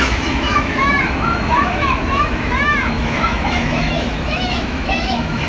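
Children squealing and shrieking excitedly, short high voices rising and falling in quick succession, over a steady rushing background noise.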